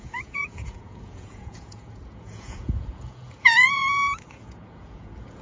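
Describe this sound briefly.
Domestic cats meowing.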